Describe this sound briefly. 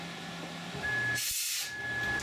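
Compressed-air nozzle blowing onto the cutting tool in a CNC mill, hissing in bursts.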